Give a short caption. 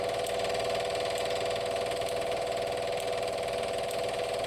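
Steady mechanical hum with a faint, regular ticking that keeps an even pace throughout.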